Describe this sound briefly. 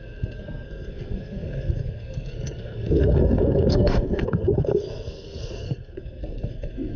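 Muffled underwater sound picked up through a camera's waterproof housing beneath a boat hull: a steady low rumble with scattered clicks and ticks.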